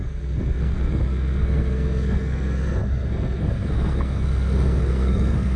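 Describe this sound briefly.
New Holland TL75E tractor's diesel engine running steadily under load while pulling a 22-disc offset harrow through unbroken ground. Irregular knocks and rattles from the harrow's discs and frame sound over the engine.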